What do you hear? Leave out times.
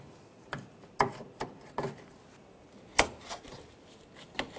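Irregular plastic clicks, snaps and taps from a trim tool prying plastic push-pin retainers out of a car's radiator-support cover, with the loosened pins and plastic panel being handled. The clicks come in scattered runs with a few quieter pauses.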